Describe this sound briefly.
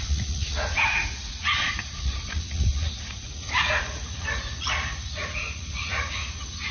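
Young standard poodle puppies yipping and whimpering in short, high calls, on and off.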